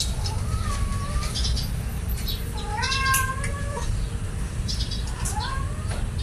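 A kitten meowing three times, short rising mews with the middle one the longest, over a steady low background rumble.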